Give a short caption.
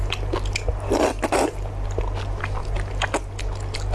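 Close-miked eating sounds of a person slurping glass noodles and chewing. Several slurps.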